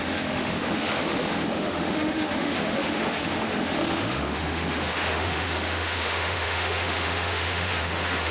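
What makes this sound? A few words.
jet ski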